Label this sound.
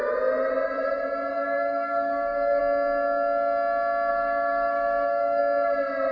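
siren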